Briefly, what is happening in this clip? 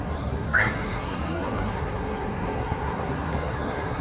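Steady outdoor background noise.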